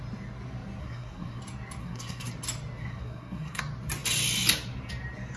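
Atlas Orthogonal adjusting instrument working at the patient's neck: a few light mechanical clicks, then a short ratcheting burst about four seconds in that ends in a sharp click. A steady low hum runs underneath.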